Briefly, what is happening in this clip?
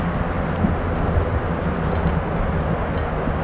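Steady rushing noise of a bicycle ride: wind on the camera microphone and tyres rolling on an asphalt path.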